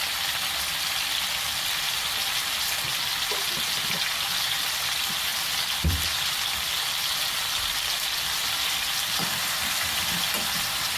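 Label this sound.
frying pan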